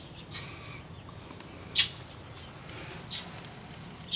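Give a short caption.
A bird chirping now and then.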